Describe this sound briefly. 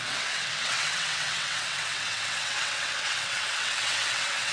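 Shallow stream of water running steadily over a rocky bed close by, a constant rushing hiss.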